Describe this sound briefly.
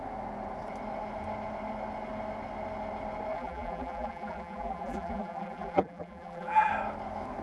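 A steady mechanical hum runs throughout.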